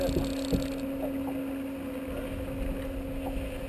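A few soft knocks in the first second as a freshly landed largemouth bass flops and is handled on the carpeted deck of a bass boat, over a steady low hum.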